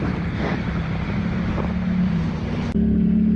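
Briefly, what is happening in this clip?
ATV engine running on the trail, its pitch dropping and climbing back a few times as the throttle is eased off and reapplied.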